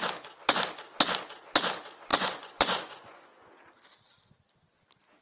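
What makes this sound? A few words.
rifle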